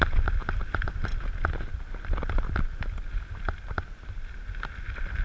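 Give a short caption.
Mountain bike riding downhill over a rough gravel and dirt trail: tyres crunching on loose stones and the bike rattling over bumps, with wind on the microphone. The rattling comes in louder rough patches and eases on smoother stretches.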